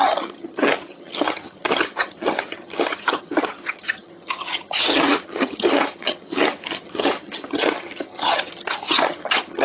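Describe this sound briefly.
Crunchy biting and chewing.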